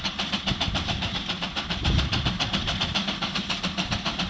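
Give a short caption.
Steam traction engine pulling a plow under load, its exhaust chuffing in a rapid, even beat.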